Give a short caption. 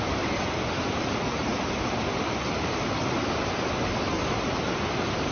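River water rushing steadily over rocks in shallow whitewater rapids.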